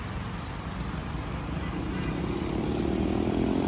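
Road traffic rumble, with a motor vehicle's engine slowly rising in pitch and growing louder over the second half as it accelerates.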